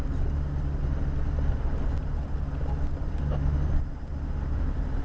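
Heavy truck's diesel engine pulling steadily at cruising speed, heard inside the cab as a constant low drone over tyre and road noise.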